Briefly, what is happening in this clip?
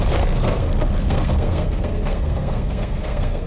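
Wind buffeting the camera microphone: a loud, low, rumbling noise without any clear pitch.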